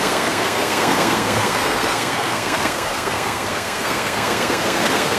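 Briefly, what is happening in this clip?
Mediterranean sea surf washing over and around shoreline rocks: a steady rushing of water with small rises and falls as the waves come in.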